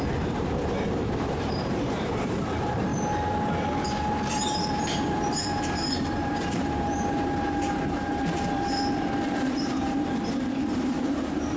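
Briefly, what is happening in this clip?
Electric tram in motion: steady running noise of wheels on rails.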